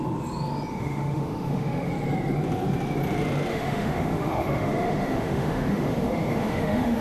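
Hydrophone recording of marine mammal calls played over loudspeakers: long, slowly falling tones that waver and overlap, over a dense underwater rumble and hiss.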